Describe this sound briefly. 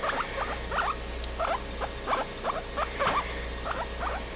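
A rat scrabbling about on a surface.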